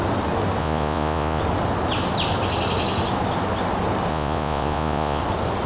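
Spotted towhee singing once about two seconds in: two short introductory notes, then a brief rapid trill, over a steady outdoor hiss.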